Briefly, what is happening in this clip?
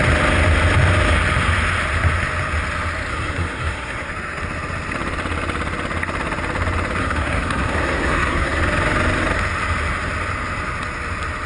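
Go-kart engine heard on board at full throttle, its pitch climbing along the straights and falling away each time the throttle is lifted for a corner, several times over, under a steady hiss of wind and wet track.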